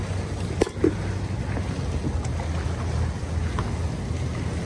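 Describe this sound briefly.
Fountain jets splashing steadily into the basin, with a low hum underneath.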